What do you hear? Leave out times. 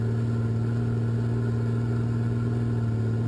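Cat 627 scraper's twin diesel engines running hard at a steady speed, heard from inside the cab.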